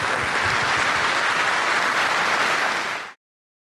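Indoor audience applauding, steady clapping that fades slightly and then cuts off abruptly a little over three seconds in.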